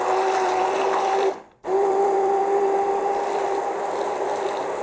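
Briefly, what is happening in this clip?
Immersion blender motor whirring steadily as it purées soaked cashews with full-fat coconut milk into cashew cream.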